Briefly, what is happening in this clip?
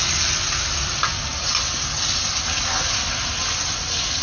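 Food frying in hot oil.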